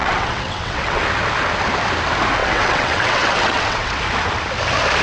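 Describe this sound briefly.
Gusting wind noise on the microphone.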